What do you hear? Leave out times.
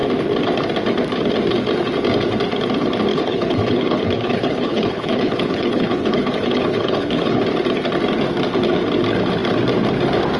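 Water at a rolling boil in a stainless steel pot, with several eggs jostling in it and knocking against each other and the pot in a steady, rapid rattle.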